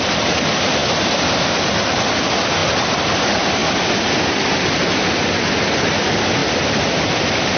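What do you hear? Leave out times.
Muddy river in flood rushing through rapids and over rocks: a steady, loud rush of fast water, swollen by storm rain.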